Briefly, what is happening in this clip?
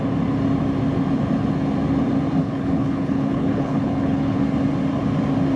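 2007 Peterbilt 340 crane truck's diesel engine running steadily to drive the crane hydraulics as the boom swings, with one steady droning tone over the engine noise.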